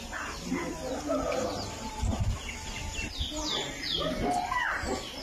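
Small birds chirping in short downward-sweeping calls, busiest in the second half, with a few dull low thumps.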